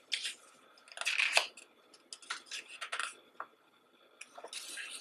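Paper pages of a thick hardcover photo book being turned by hand, a short rustle with each turn, four or so in all, the loudest about one and a half seconds in.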